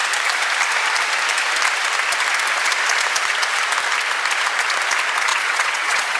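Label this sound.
applause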